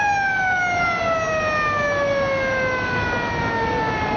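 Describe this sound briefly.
A passenger river launch's siren sounding.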